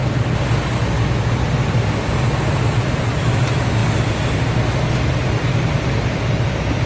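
Steady low drone of a heavy truck's engine, mixed with road and wind noise, heard from inside the cab while cruising at highway speed.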